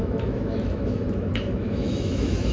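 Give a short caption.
People eating by hand from steel and ceramic dishes.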